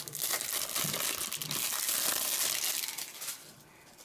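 Plastic shrink-wrap being peeled and crumpled off a DVD case: a dense crinkling that is loudest about two seconds in and dies away by about three and a half seconds.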